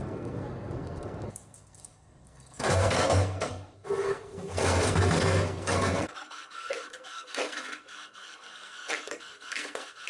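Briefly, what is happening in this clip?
Metal clattering and clinking in several bouts as a sheet-metal charcoal grill is handled.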